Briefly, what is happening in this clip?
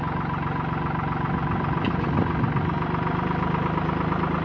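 Tractor diesel engine running steadily.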